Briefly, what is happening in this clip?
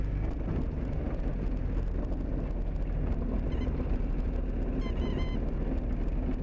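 Jabiru light aircraft's engine and propeller running steadily at reduced power, heard from inside the cockpit through the landing and rollout on the runway.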